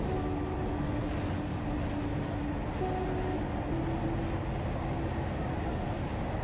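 Freight train of covered goods wagons rolling past alongside the platform: a loud, steady rumble and clatter of wheels on rail, with faint humming tones that step to a new pitch every second or so.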